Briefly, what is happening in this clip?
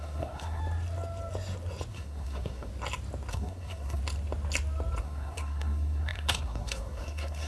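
Close-up eating sounds of a person chewing rice and smoked tuna in curry sauce: wet chewing with many sharp lip smacks and mouth clicks.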